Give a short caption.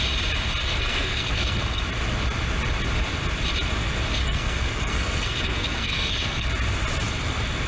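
Wind rushing over the microphone on a Honda CB motorcycle at cruising speed, a steady deep rumble and hiss with the engine and tyre noise underneath.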